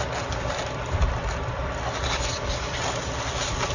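Soft rustling of paper and tissue paper as handmade paper journal pockets are handled and leafed through, with a few light brushes and taps.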